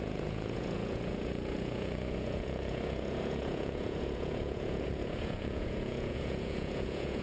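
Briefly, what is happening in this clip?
Go-kart engine running at speed, heard from a helmet-mounted camera, its revs rising and falling through the corners.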